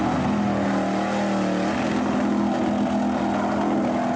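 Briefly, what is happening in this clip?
Chevy small-block V8 of a mud truck on tractor tires, running at full throttle through deep mud. The engine pitch rises and falls several times as the revs climb and drop.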